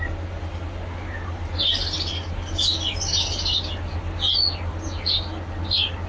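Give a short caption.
Caged birds chirping over and over in short, high, falling calls, over a steady low hum.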